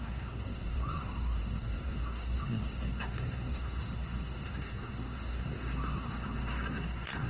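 Hands scraping and rustling through crumbly rotten wood and soil, with a few short sharp clicks, the loudest near the end. A steady high insect drone runs underneath.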